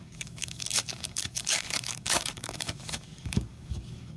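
Foil wrapper of a trading card pack being torn open and crumpled: a quick run of crackles and rips, loudest a little past the middle.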